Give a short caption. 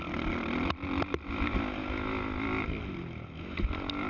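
Motocross dirt bike engine heard from the rider's helmet camera, revving up and dropping off again and again as it accelerates, shifts and backs off around the track.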